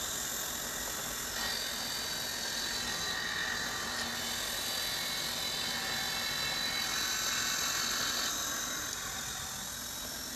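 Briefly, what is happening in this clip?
A machine or engine running steadily.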